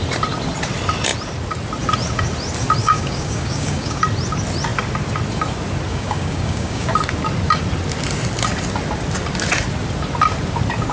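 Water buffalo grazing, with irregular short crunches and clicks as grass is torn and chewed. Now and then comes the short hollow knock of a neck bell, over a steady high insect hum.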